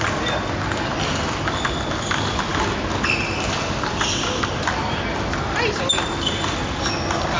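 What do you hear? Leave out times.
Table tennis ball knocked back and forth in a rally: a run of sharp light clicks as the plastic ball strikes the bats and the table, over a steady murmur of voices.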